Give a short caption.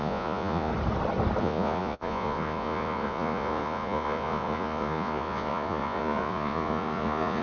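Shallow rocky stream flowing steadily, with light splashing of water as a gutted snake is rinsed in it by hand.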